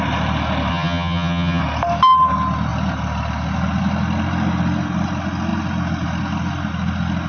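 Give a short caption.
Sonalika DI-50 RX tractor's diesel engine running steadily under load, driving a rotary tiller through dry soil.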